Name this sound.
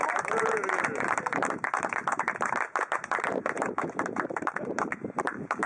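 applause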